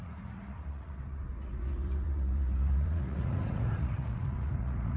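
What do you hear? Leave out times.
Car driving, with engine and tyre noise heard from inside the cabin.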